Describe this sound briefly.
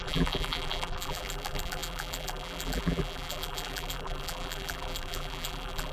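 Computer keyboard keys clicking in many quick, irregular taps.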